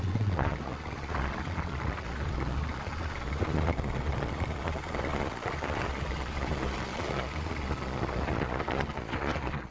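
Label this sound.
vehicle horn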